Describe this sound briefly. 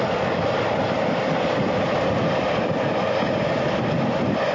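Diesel engine sound for a scale model Monighan 10W dragline: a steady, loud engine drone whose note changes a few times as the machine works.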